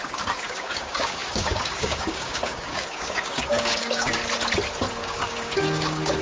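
River water trickling and lapping against the aluminium boat hull, an even rush with small irregular clicks. A faint steady hum comes in about three and a half seconds in and shifts in pitch near the end.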